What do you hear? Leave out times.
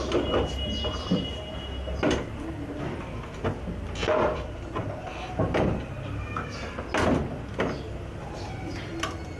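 Iron bar clanking and scraping against a padlock and door hasp as it is levered to force the lock. The clanks are irregular and sharp.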